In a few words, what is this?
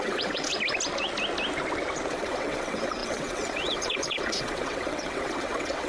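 stream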